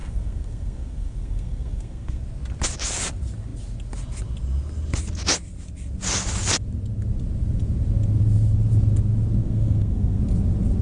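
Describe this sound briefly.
Low steady rumble of a car heard from inside its cabin.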